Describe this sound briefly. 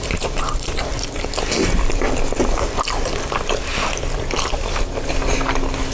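Close-miked mouth sounds of a person chewing and biting food: a steady run of small clicks.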